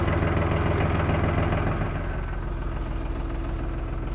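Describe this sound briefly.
Tractor engine running steadily while its front loader carries a log.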